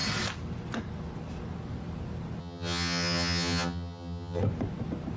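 Power drill boring holes through a thin 4 mm wooden hull panel for stitch-and-glue zip ties: two short runs of about a second each, the motor whine rising then holding steady. A sharp click follows each run.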